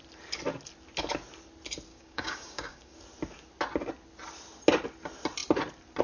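Two metal forks shredding tender cooked pork shoulder on a plastic cutting board: irregular clicks and scrapes of the tines against the board.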